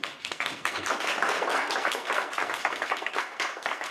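Audience applauding, many hands clapping in a dense patter that swells during the first second and begins to thin out near the end.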